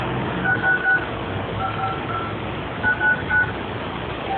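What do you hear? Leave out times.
Short high beeps in quick groups of three, each group at one steady pitch.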